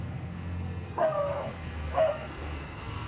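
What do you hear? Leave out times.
Beagle barking.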